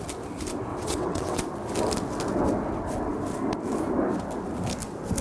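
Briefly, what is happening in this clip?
Leaves being plucked by hand from a Japanese maple bonsai: many quick little snaps as the leaves are pulled off, over a continuous rustle of foliage. The leaf plucking thins the tree out.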